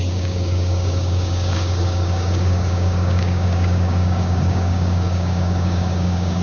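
An engine running steadily at a constant speed, a continuous low hum with no change in pitch.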